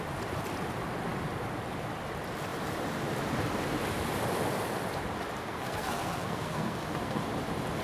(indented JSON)
{
  "title": "蘭嶼鄉, Taiwan - sound of the waves",
  "date": "2014-10-29 08:06:00",
  "description": "sound of the waves\nZoom H2n MS +XY",
  "latitude": "22.07",
  "longitude": "121.51",
  "altitude": "17",
  "timezone": "Asia/Taipei"
}